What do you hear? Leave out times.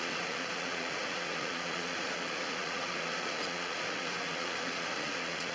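Steady room hiss with a faint electrical hum.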